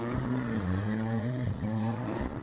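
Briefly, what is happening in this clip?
BMW E34 5 Series drifting in circles.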